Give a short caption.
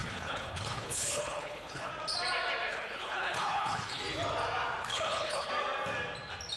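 Indoor volleyball play: the ball being struck by hands and hitting the hardwood floor in repeated sharp smacks, with players shouting to each other, all echoing in a large gym hall.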